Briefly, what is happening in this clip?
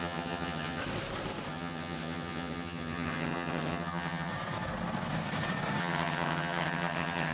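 Cat 793F mining haul truck running as it drives, a steady, loud, heavy mechanical rumble and rattle.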